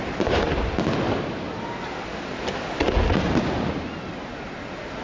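Aerial firework shells bursting: sharp bangs in two clusters, three within the first second and three more about three seconds in, each trailing off into an echoing rumble.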